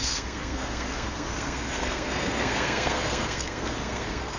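Wind rumbling on the microphone over the sound of the sea washing against the shore, steady throughout.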